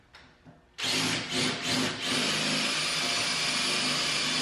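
Power drill working on a stripped screw in a wheel hub, started with a few short bursts about half a second in and then held running steadily.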